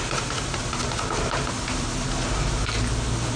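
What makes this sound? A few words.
makeup sponge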